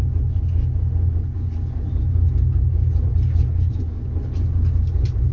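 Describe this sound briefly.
Boat engine running steadily, a deep low rumble, with scattered light clicks and knocks over it.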